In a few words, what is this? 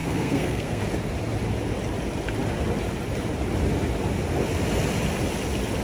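wind and surf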